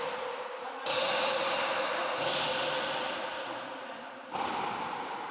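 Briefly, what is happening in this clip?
Rubber pelota of paleta goma argentina struck by wooden paddles and bouncing off the walls of a trinquete court during a rally: about six sharp smacks at irregular intervals, each ringing out with a long echo.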